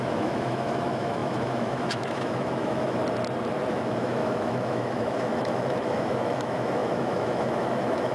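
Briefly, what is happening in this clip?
Steady flight-deck noise of a Bombardier Challenger 300 jet on final approach: an even rush of airflow and engine noise, with a few faint clicks.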